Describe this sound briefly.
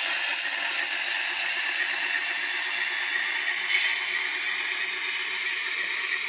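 N-scale model diesel train running past: a Fleischmann M62 locomotive with a DCC sound decoder, with its coaches rolling on the track.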